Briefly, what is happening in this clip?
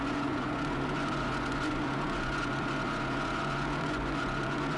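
125cc adventure motorcycle engine running under way on a dirt track, over a steady rushing noise.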